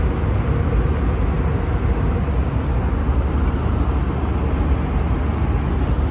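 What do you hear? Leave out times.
Airliner noise: a steady, loud low rumble under an even rushing hiss, with a faint steady hum.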